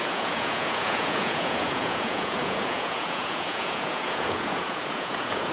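Steady rushing noise of sea surf breaking on a beach, mixed with wind.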